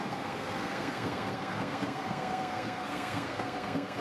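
Two ÖBB Class 1116 Taurus electric locomotives pulling away slowly with a heavy train: a low rumble with a faint steady electric whine from their traction equipment.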